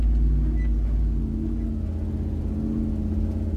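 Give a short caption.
Jeep Wrangler YJ engine running as the Jeep drives slowly along a trail, heard from inside the cab.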